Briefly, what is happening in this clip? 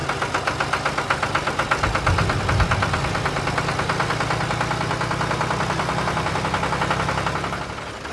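Tractor engine running steadily with a rapid knocking chug.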